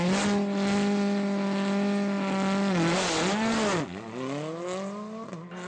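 Hyundai i20 R5 rally car's turbocharged 1.6-litre four-cylinder engine held at steady high revs for about three seconds. The revs then waver and dip as the car launches, and the note climbs steadily through a gear change, with another shift near the end.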